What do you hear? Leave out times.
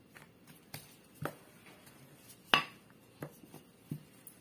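A wooden rolling pin rolling out bread dough on a silicone mat, with about a dozen sharp, irregular knocks as the pin bumps the mat and table.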